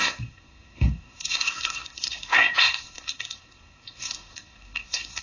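Thick blue slime squeezed out of a cut plastic bag into a plastic tub: irregular wet squishes and plastic-bag crinkling, with the loudest pair of squelches about two seconds in.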